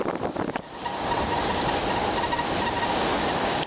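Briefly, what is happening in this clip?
A car driving on a gravel road: a loud, steady rumble of tyre and wind noise from the moving car, dipping briefly a couple of times.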